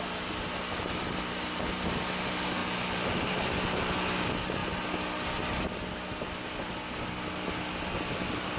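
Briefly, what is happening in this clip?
Motorboat engine running with a steady hum, mixed with wind and water noise.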